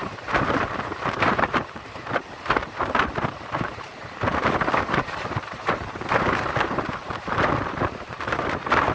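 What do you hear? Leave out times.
Wind rushing and buffeting on the microphone at the open window of an express passenger train coach running at speed, mixed with the train's running noise on the rails. The loudness surges and drops unevenly throughout.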